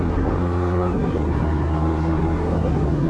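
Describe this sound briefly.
Yamaha motorcycle engine running steadily under way in third gear.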